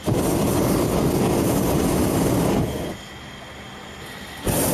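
Hot air balloon's propane burner firing overhead: one long blast of about two and a half seconds, then a short blast near the end, each starting and stopping abruptly.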